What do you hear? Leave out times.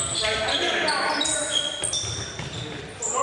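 Basketball game sounds in a gymnasium: a ball bouncing repeatedly on the hardwood floor, mixed with players' voices calling out across the court.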